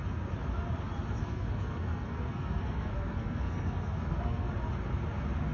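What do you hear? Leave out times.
Steady low rumble of city street traffic, an even noise with no single event standing out.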